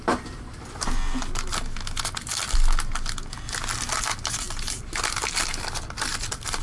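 Trading-card pack wrapper crinkling and tearing as it is pulled open by hand, a dense run of crackles starting about a second in.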